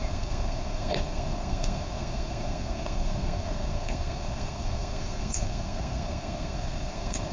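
Woodland ambience heard from inside a tent: a steady low rumble with a few sharp clicks, the loudest about half a second in and two more near the end.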